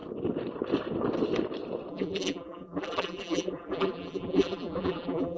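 Dirt bike riding over rough, rocky desert trail: a steady crunching and clattering of stones and gravel under the tyres, with many sharp irregular clicks over a dull noisy rumble.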